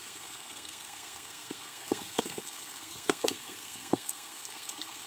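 Shallow forest stream trickling steadily over stones, with a quick series of short plops and clicks between about one and a half and three and a half seconds in as a hand works in the water among the rocks.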